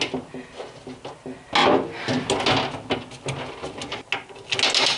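Knocks and clicks from an IKEA SKÅDIS pegboard panel being unscrewed from the back of a cabinet. There is a sudden sharp knock about two seconds in, then scattered lighter taps, and a cluster of sharp clicks near the end as the screws and their spacer washers come loose.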